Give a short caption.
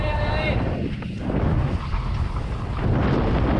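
Wind buffeting a helmet-mounted action-camera microphone while a mountain bike descends a rough dirt trail at speed. The tyres rumble over rocks and roots, and the bike rattles with frequent knocks from the bumps.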